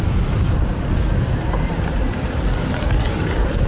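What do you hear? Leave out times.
Low, irregular rumble of wind on the microphone and tyre noise from a bicycle riding along a brick-paver path, with a few faint clicks.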